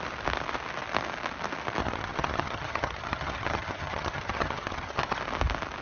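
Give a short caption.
Steady rain falling, an even hiss of drops with many small ticks of individual drops.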